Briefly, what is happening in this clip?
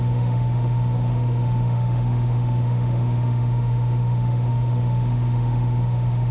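Piper Saratoga's six-cylinder Lycoming piston engine and propeller running steadily in flight, a constant low drone heard inside the cabin.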